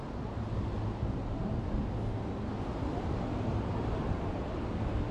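Steady wash of ocean surf on a beach, mixed with wind buffeting the microphone.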